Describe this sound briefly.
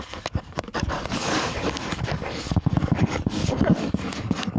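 Loud rubbing, scraping and knocking against a phone's microphone as the handheld phone is turned around and moved.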